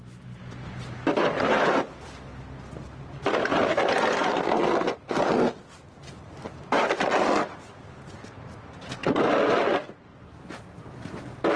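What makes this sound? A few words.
snow shovel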